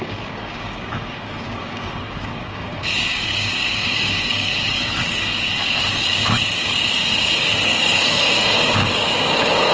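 Wind and road noise from a road bike riding a roadside bike path into a headwind, with traffic on the highway beside it. A steady high-pitched hiss sets in suddenly about two and a half seconds in, there are a couple of light knocks from bumps, and the noise grows louder toward the end.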